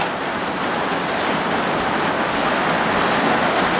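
Heavy monsoon rain pelting the steel roof and body of a converted school bus, heard from inside as a loud, steady hiss.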